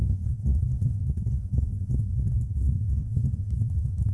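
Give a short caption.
Ford 347 stroker small-block V8, with long-tube headers and a Borla muffler, running at an aggressive idle.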